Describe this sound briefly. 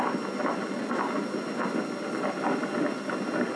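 Soundtrack of a 16mm film played over open-air cinema loudspeakers: a crackly, hissing rumble with scattered clicks.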